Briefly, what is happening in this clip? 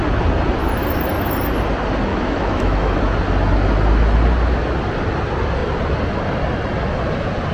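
Steady rushing roar of the Niagara River's whitewater rapids.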